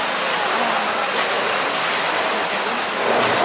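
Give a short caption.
Pool water sloshing and splashing as a polar bear plays with a plastic barrel in the water.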